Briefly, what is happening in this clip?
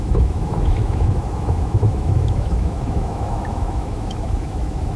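Water lapping against the hull of a small fishing boat, heard as an uneven low rumble.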